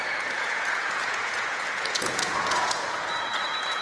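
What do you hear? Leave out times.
Spectators clapping steadily throughout, a dense patter of many hands with a few sharper cracks standing out.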